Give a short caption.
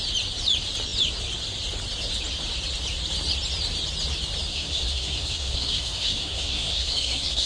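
Hundreds of desi chicks peeping together in a brooder: a dense, steady high-pitched chorus.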